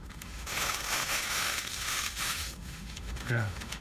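Fast-food bag and wrappers crinkling and rustling as they are handled and rummaged through, loudest for about two seconds and then dying away.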